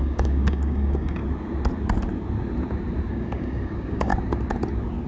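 Typing on a computer keyboard: a run of irregular key clicks, a few louder than the rest.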